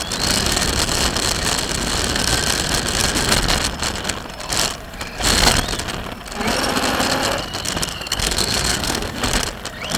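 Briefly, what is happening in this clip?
Onboard sound of a racing RC car, heard from a camera mounted on it: motor and drivetrain whine rising in pitch each time it accelerates, over a steady rattle and hiss of tyres and chassis on the floor. Sharp knocks come throughout.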